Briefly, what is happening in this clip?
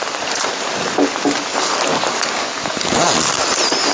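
Rain jacket rustling as it is handled and its zipper fiddled with, with scattered sharp clicks.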